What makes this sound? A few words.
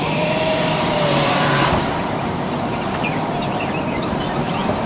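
freight train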